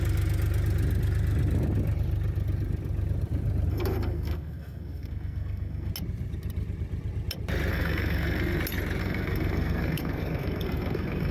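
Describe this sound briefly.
About a dozen sharp, irregularly spaced metal taps from a steel drift being struck to seat a tapered roller bearing on a tractor's front axle spindle, over a steady low engine rumble.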